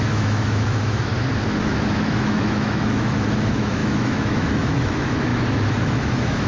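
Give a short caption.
Aeroprakt A22 light aircraft in cruising flight: the steady drone of its piston engine and propeller over loud rushing airflow on a wing-mounted camera.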